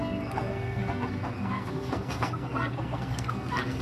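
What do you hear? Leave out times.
Chickens clucking.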